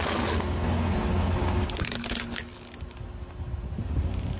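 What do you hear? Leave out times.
Dry instant noodles crunching under a slowly rolling car tyre.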